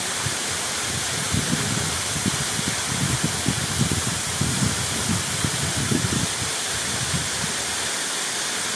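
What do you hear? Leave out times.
Falling Foss waterfall: a steady, even rush of falling water.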